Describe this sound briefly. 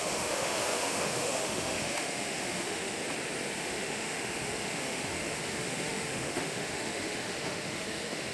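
Steady rush of a mountain stream, water pouring over a concrete weir.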